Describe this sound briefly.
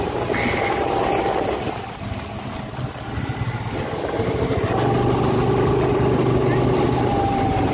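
Engine of a motorbike being ridden, heard from the pillion seat.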